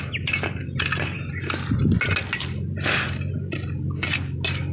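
Steel ladle clinking and scraping against a steel plate as pieces of fried mango pickle are served onto it, in a string of irregular clinks.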